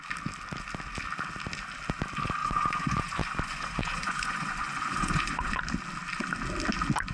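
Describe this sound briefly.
Underwater sound through a camera housing: a faint steady hiss with scattered sharp clicks.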